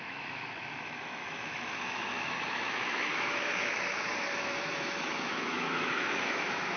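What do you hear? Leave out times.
Tractor diesel engines running as several farm tractors drive slowly past in a line.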